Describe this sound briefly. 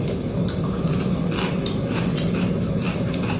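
Chopsticks and spoons clinking and tapping now and then against bowls and a steel hotpot, over a steady low hum.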